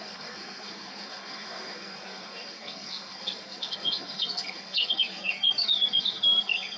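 Male Eurasian blackcap singing: a warble of quick, varied notes that starts quietly about two and a half seconds in and grows louder, over a steady high hiss. A single knock near the end.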